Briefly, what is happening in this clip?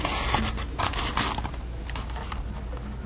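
Dry crackling, crinkling rustle close to the microphone, made of many small clicks.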